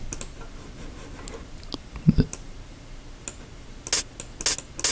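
Computer mouse clicking: a few faint clicks, then three sharp clicks in quick succession near the end.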